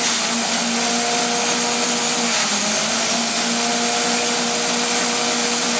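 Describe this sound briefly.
Forage chopper driven by a small engine, running fast and shredding stalks fed in by hand: a loud, steady whirring hum over a dense rushing noise. The pitch dips briefly several times as bundles of stalks load the blades.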